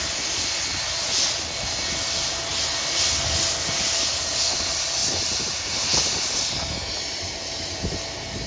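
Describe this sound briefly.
Jet airliner engines running at the airport, with a steady high whine over a dense hiss of rain and wind.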